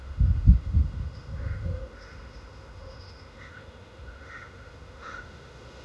Soundscapes > Nature
Ambience inside the abalone shell 06/28/2023
Recording sound at the piano outdoors inside the abalone shell